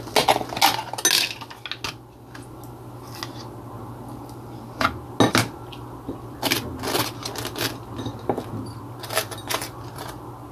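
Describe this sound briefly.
Irregular clicks, taps and scrapes of a butter knife, threaded through a rubbery plastic toy ball, knocking against a plastic cream cheese tub and a ceramic plate and spreading cream cheese on a bagel. A steady low hum runs underneath.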